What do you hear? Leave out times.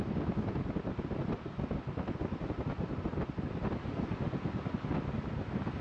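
Wind buffeting the microphone of a camera held at the window of a moving car, over the car's road and engine noise.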